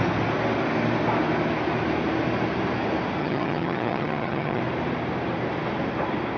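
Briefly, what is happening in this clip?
Matsuura Railway MR-600 diesel railcar pulling away and accelerating, its engine running steadily.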